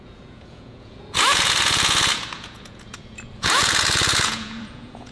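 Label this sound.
impact wrench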